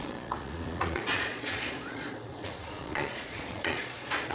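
Large kitchen knife chopping boiled taro into small pieces on a plastic cutting board: irregular sharp knocks of the blade against the board, the two loudest about three and three and a half seconds in.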